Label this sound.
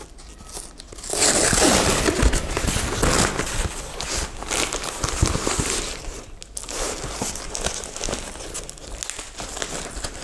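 paper packaging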